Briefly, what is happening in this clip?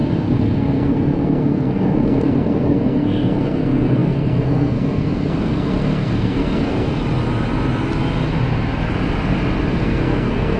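Vespa Sprint S scooter's single-cylinder four-stroke engine running steadily at cruising speed, heard from the rider's seat with road and wind noise.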